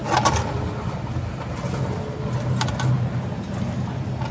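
Brief clicks and scrapes of potting work: a thin brush handle tapping and scraping soil in a ceramic pot around a succulent, loudest about half a second in and again near three seconds and near the end. A steady low rumble runs underneath.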